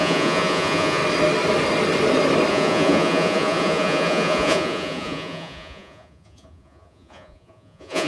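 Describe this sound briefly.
Kirby G Series upright vacuum cleaner running steadily while it is pushed back and forth over carpet, sucking up grass clippings, with two brief knocks along the way.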